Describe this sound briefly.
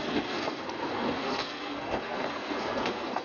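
Moving train heard on board: a steady rattle and rumble of wheels running on the rails, with short irregular clicks and knocks as the wheels pass over the track.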